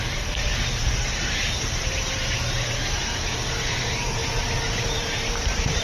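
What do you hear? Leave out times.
Dense, steady chorus of summer insects.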